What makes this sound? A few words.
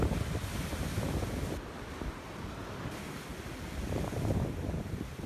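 ocean waves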